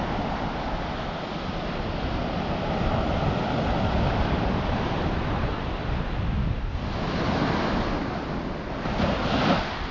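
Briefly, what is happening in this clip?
Small waves breaking and washing up a stony, weed-covered beach.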